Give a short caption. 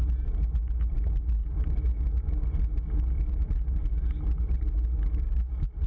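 Wind buffeting a GoPro Hero 3's microphone on a moving bicycle: a loud, steady low rumble.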